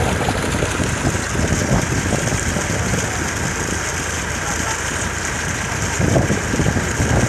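Diesel engine running steadily under load, driving the pump of a newly bored tube well that has just started bringing up water.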